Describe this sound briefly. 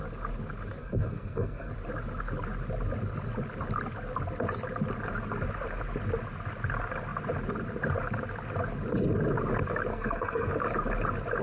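Water splashing and rushing along the hulls of a Hobie Tandem Island trimaran under sail.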